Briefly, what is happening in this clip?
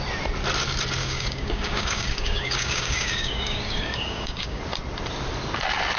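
Metal clinks, taps and knocks of coffee-making gear being handled: a stainless hand coffee grinder, a tin and a moka pot set down and moved about, with birds chirping faintly.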